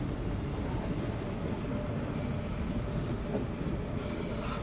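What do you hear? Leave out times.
SBB regional passenger train rolling along curved track, its steel wheels squealing against the rails on the curve over a steady low rumble.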